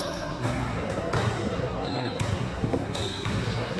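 Basketball game in a gym: a ball bouncing on the court several times, with sneakers squeaking in short high-pitched chirps, over a steady background of players' and spectators' voices echoing in the hall.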